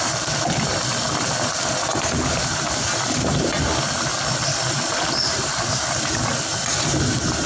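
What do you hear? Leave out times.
Chicken feet adobo sizzling and bubbling in its sauce in an aluminium pan, with a few sharp clinks and knocks scattered through it.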